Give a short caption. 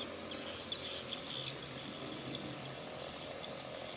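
Insects trilling: one steady high-pitched buzz.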